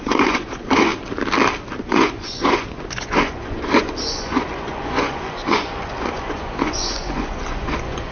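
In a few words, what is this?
chewing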